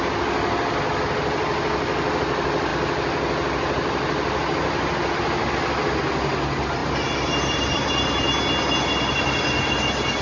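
GEMSY 9-needle, 16-head flat embroidery machine running, a steady fast mechanical clatter of the heads stitching. About seven seconds in, a steady high-pitched whine joins it.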